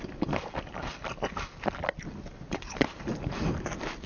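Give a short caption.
Chewing and biting of crisp Black Sapphire grapes eaten whole with their skins: a continuous run of wet crunches and small clicks.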